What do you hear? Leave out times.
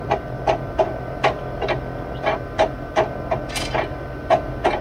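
Newly hatched chick pecking at eggshells in an incubator.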